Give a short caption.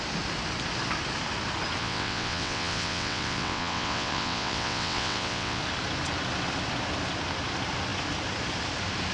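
City traffic in the rain: cars driving past on a wet road, tyres hissing and engines running, over steady rain.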